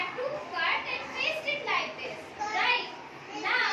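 Young children's voices talking, with continuous chatter and speech throughout.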